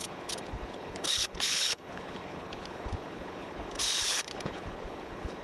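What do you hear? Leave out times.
Hand work on metal in a car's engine bay.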